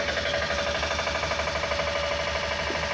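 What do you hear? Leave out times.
An engine running steadily with a fast knocking pulse.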